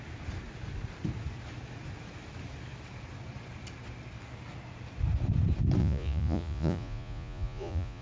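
Bare feet thudding on the ground and a folding gymnastics mat during a running round-off. The thuds start about four and a half seconds in, the loudest about five and a half seconds in and a sharp one about a second later at the landing; before that only a faint low rumble.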